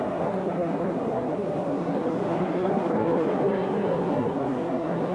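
Sea waves washing on a shore: a steady, low wash without distinct breakers.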